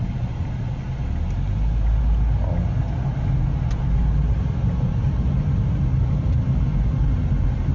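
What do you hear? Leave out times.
Car road and engine noise heard from inside the cabin while driving: a steady low rumble that rises and falls with the car's speed.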